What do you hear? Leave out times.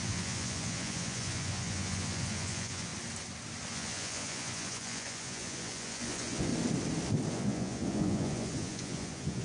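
Heavy thunderstorm rain pouring steadily.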